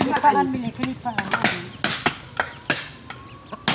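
Sharp, irregular knocks of knives striking hard coconut shells as the meat is worked out of split coconuts for copra, about five hits, with voices talking in the background early on.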